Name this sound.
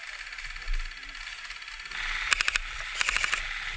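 airsoft gun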